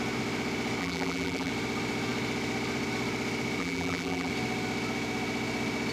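An engine running at a steady idle, a constant drone with a thin high whine above it that never changes pitch or level.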